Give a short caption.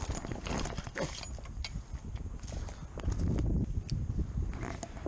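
Wind buffeting the microphone in gusts, with scattered clicks and crunches of footsteps on a rocky, grassy shoreline.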